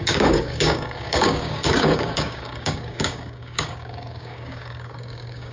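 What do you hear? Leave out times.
Beyblade Burst spinning tops, Mirage Fafnir among them, battling in a plastic stadium: a rapid, irregular string of sharp plastic clacks as the tops collide.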